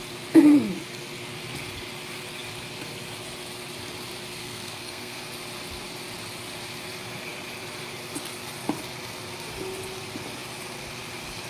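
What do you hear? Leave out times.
Chicken pieces sizzling in a metal wok.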